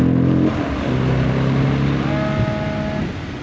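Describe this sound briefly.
Modified cars accelerating away one after another, engine notes climbing in pitch and dropping back at each gear change.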